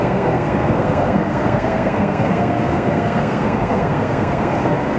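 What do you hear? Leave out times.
Kintetsu 2800 series electric train running steadily, heard in motor car Mo 2852: traction motor and wheel-on-rail running noise.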